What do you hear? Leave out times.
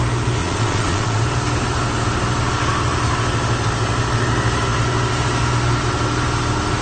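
A sailboat's inboard engine running steadily under way, a constant low hum that does not change, with a hiss of wind and water over it.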